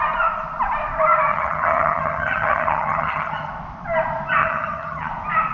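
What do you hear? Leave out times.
A pack of deer hounds baying on a chase, many dogs' voices overlapping in a continuous chorus.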